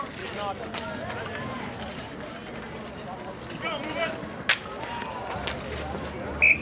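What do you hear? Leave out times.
Indistinct chatter of players and onlookers at an outdoor ball hockey game, with sharp clacks of hockey sticks and ball on asphalt.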